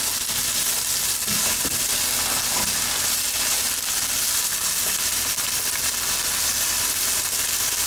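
Sliced onion and red bell pepper sizzling steadily in hot vegetable oil in a skillet, stirred with a spatula that scrapes lightly across the pan. A short sharp click just before the end.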